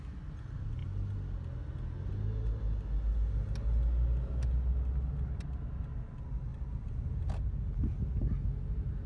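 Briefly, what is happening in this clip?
Toyota car's engine and road noise heard from inside the cabin.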